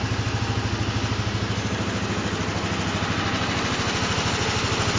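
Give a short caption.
Honda Swing 125 scooter's single-cylinder four-stroke engine idling steadily.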